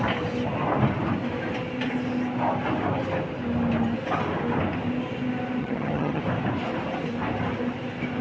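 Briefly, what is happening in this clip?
Sany hydraulic excavator working, heard from the cab.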